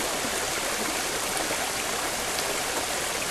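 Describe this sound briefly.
Steady rush of splashing water from a mountain stream and waterfall: an even, bright hiss with no pauses.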